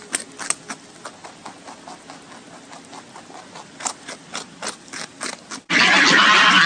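A small pet crunching on a raw carrot: a quick run of faint, crisp bites. About five and a half seconds in, a flock of ducks breaks in suddenly with loud honking and quacking.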